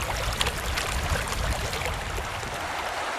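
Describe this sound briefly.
Steady, even wash of moving water at the shore, with no bird calls standing out.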